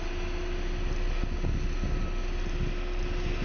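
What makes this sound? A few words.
engine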